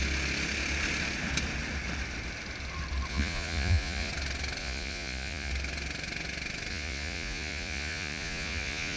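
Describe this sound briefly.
Racing kart engine running steadily at speed, heard from on board, with wind rumble on the microphone.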